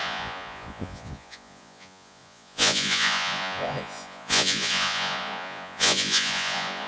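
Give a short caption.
SKS semi-automatic rifle (7.62×39) firing.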